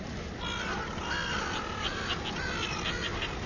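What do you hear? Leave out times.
A flock of black-headed gulls calling: short, harsh, repeated calls in several bursts over a steady background hum.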